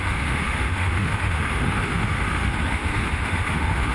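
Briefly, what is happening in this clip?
Loud, steady rush of freefall wind buffeting a helmet camera's microphone during a skydive.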